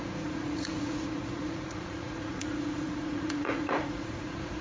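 Sharp handling clicks from side-cutting pliers and monofilament fishing line: a light click about half a second in, then two louder clicks close together about three and a half seconds in, over a steady low hum.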